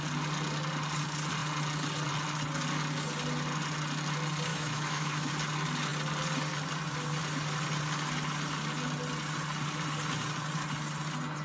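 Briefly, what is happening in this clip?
Power tool running steadily with an abrasive disc worked against a part, a constant motor hum under a continuous hissing rasp. The disc is already starting to fall apart.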